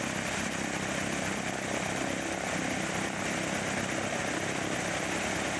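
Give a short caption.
Lockheed P2V Neptune airtanker's Wright R-3350 radial piston engines running steadily, with the propellers turning, a loud continuous pulsing drone.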